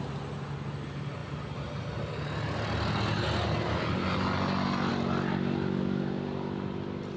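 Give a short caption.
Motor vehicles passing along the road.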